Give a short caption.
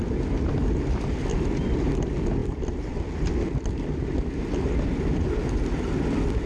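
Wind buffeting the microphone of a bike-mounted camera riding at speed in a road-race bunch, mixed with tyre and road rumble: a steady, dull low rumble, with a few faint ticks above it.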